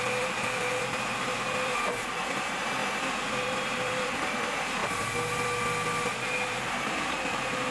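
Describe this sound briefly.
Backhoe loader's diesel engine running steadily under hydraulic work.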